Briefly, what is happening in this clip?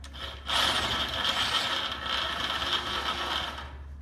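Corded electric drill boring out old rivet holes in a steel truck frame to a 15/32-inch clearance hole.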